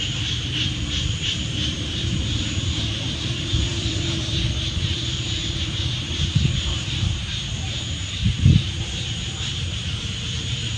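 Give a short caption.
Steady chirping of insects in the background.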